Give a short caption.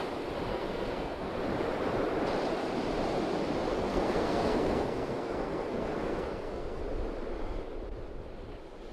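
Surf breaking on a sandy beach close by, swelling and easing in surges, with wind buffeting the microphone.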